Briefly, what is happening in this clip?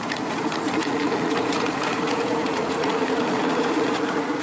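Small electric model locomotive running along garden track.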